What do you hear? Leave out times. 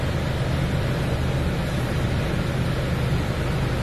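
Belanger Vector in-bay automatic car wash spraying water over the car, heard muffled from inside the cabin over a steady low hum.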